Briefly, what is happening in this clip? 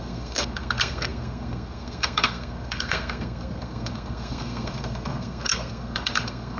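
Scattered light clicks and taps of small metal hardware as battery cable terminals are screwed onto the posts of a small 12-volt sealed lead-acid battery, over a steady low hum.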